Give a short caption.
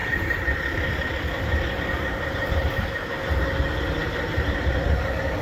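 Steady engine hum with a high, even whine, and wind rumbling on the microphone.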